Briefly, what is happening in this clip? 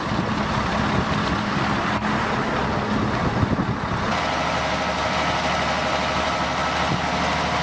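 Diesel engines of Doosan crawler excavators running under load as they dig, a continuous heavy engine drone.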